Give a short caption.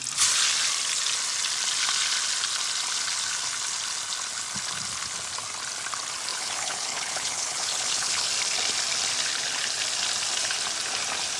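Hot oil in a frying pan: a faint sizzle around garlic cloves.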